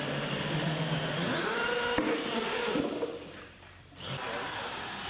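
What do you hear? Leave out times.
Radio-controlled monster truck's motor whining as it drives.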